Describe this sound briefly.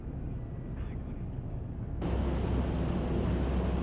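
Boat engine running under wind buffeting the microphone and water rushing.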